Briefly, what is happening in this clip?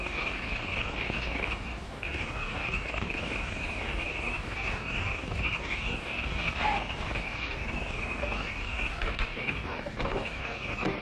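Steady high-pitched chorus of night frogs and insects, with faint scattered clicks and snaps.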